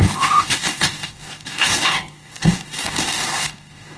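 Clear plastic bag crinkling and rustling in bursts as it is shaken and pulled off a stainless steel cocktail shaker, with a brief squeak near the start and a couple of dull knocks.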